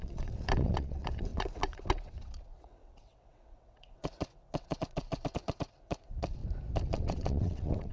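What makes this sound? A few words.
airsoft gun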